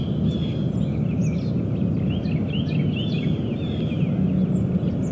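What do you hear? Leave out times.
Several songbirds chirping and calling in quick short notes, over and over, over a steady low outdoor rumble.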